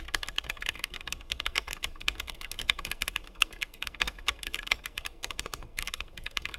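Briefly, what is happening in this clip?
Continuous fast typing on a custom 60% mechanical keyboard: lubed and filmed Gateron Black Ink linear switches on a 3D-printed PLA plate in a Tofu60 tray-mount case, with PBT keycaps, broken by a few short pauses. A metallic ping rides over the keystrokes, which the builder puts down to the case's middle standoff rather than the plate.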